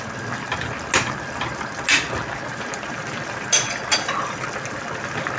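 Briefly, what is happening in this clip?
Squash simmering in coconut milk in a stainless steel pan, a faint steady bubbling.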